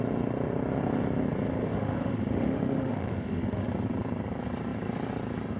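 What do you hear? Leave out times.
Dirt bike engine running as the motorcycle rides through a shallow river.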